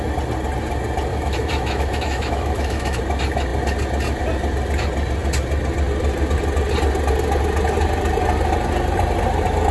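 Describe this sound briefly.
Class 31 diesel locomotive's English Electric V12 engine running under power, its note slowly rising and growing louder as the train gathers speed.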